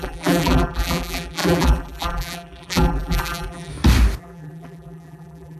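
A run of loud thumps and bangs, about six in four seconds, from a person jumping and knocking against a door. Near the end they stop and only a faint steady hum is left.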